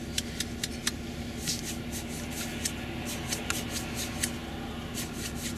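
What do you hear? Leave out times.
Steady low engine drone of a combine harvester working in a corn field, overlaid by many small, sharp, irregular clicks close to the microphone through most of it.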